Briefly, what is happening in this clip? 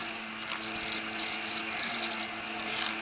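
Engine of a fast motorized watercraft running at speed, a steady hum, with water spray hissing and slapping over it.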